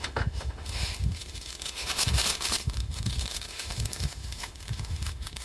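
Plastic seasoning sachet from a cup noodle crinkling in the hand and being torn open, in a run of short crackles with the loudest tearing about two and a half seconds in.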